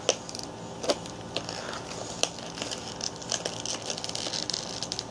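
Plastic toy packaging crinkling and crackling in a child's hands: a few sharp clicks in the first couple of seconds, then denser crackling from about three seconds in.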